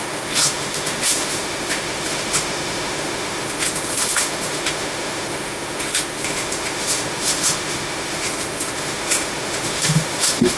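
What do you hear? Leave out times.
Scattered small clicks and taps of test-lead clips and wires being handled and fastened to a subwoofer's speaker terminals.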